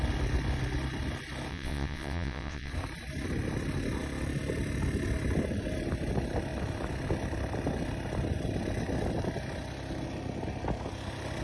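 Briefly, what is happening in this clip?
Motorcycle engine running under way on a dirt track.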